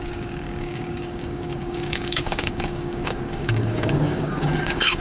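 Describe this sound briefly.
Mostly quiet, with scattered faint clicks and knocks of plastic motor-oil bottles and the oil filler cap being handled at an open engine bay.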